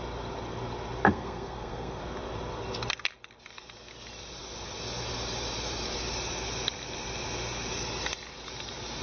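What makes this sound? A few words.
spray paint can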